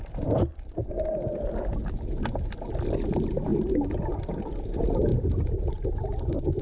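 Muffled underwater sound through an action camera's microphone: a steady low rumble of moving water with many small clicks and bubbling.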